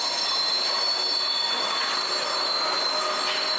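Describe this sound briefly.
Freight cars of a passing CSX train rolling by with a constant rumble of wheels on rail.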